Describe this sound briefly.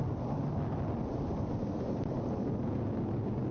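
Rainstorm heard on an outdoor microphone: a steady, even rumble of heavy rain and wind noise.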